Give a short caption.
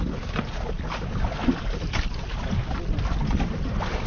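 Motorized outrigger fishing boat (bangka) under way at sea: a steady low rumble with wind buffeting the microphone, and scattered knocks and clatter as the longline is paid out over the side.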